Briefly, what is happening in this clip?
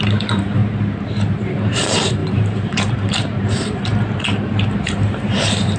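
Close-up eating sounds of someone eating fish curry and rice by hand: wet smacks and clicks of fingers working the food and of the lips, and chewing, over a steady low hum.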